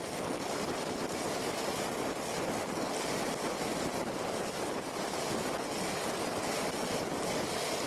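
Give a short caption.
Steady rushing of wind and road noise from a vehicle driving along a paved road, picked up by a camera mounted on its bonnet with wind on the microphone.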